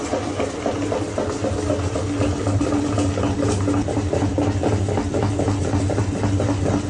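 Motor-driven meat grinder running with a steady hum, its auger crunching a candy-and-toy mix through the plate in rapid, even ticks.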